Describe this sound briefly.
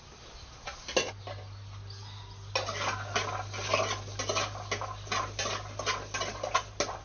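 Scattered clinks of dishes and pans.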